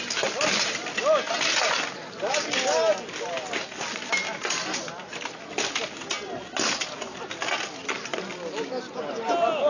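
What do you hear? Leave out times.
Steel swords striking each other and plate armour in a full-armour duel: sharp metallic clangs in several rapid flurries with short pauses between.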